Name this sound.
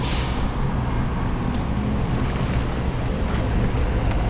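tugboat engine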